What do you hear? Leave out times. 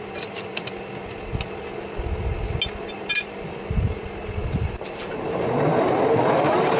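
Clinks and knocks of steel as a welded plate is handled and clamped into a metal lathe's four-jaw chuck.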